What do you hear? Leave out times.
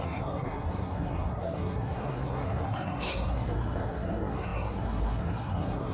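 Wild birds chirping.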